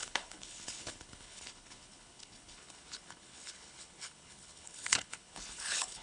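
Paper sticker labels being handled and peeled from their backing: light rustling and small clicks, with a sharper click and crackle about five seconds in and a short rustle just after.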